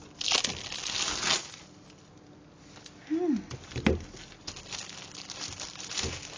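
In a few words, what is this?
plastic bag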